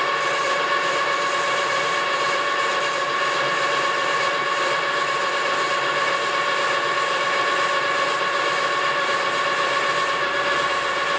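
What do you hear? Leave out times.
Metal lathe taking a facing cut on an aluminum part: a loud, steady whine of several tones over the machine's running noise.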